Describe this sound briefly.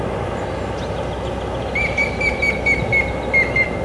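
Steady, distant drone of a passing river tanker vessel's engine carrying across calm water, with birds calling faintly.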